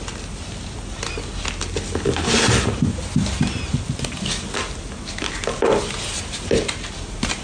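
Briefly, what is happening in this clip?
Reformed gym chalk being broken and crumbled by hand: dry, irregular crunching and crackling as fragments are crushed and drop into loose chalk powder, with several sharp snaps as chunks break off.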